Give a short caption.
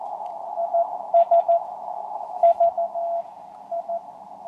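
A Morse code (CW) station received on a Penntek TR-45L QRP transceiver through its narrow CW filter and narrow audio filter: a single tone of about 700 Hz keyed on and off in dots and dashes over a narrow band of hiss, sounding almost like a code practice oscillator.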